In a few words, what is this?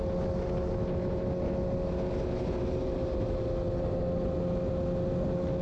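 motorcycle engine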